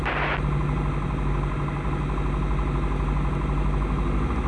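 Single-engine light aircraft's piston engine and propeller droning steadily in the cockpit, throttled back to about 1700 rpm for the descent in the landing pattern. A short hiss about half a second in.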